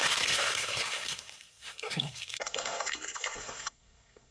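Water splashing and running off a collapsible mesh fish trap as it is hauled out of a river with fish inside. The splashing is loudest at first, then goes on more unevenly and cuts off suddenly near the end.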